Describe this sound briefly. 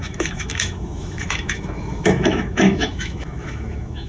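Hands handling a plastic wireless charging pad and its cable: scattered small clicks and rubbing.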